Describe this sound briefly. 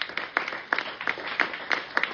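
A small audience applauding, with individual hand claps standing out in a steady, irregular patter.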